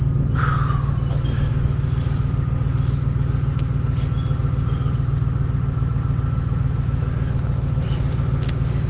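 A motor vehicle's engine idling steadily, a low even hum, with a single sharp click near the end.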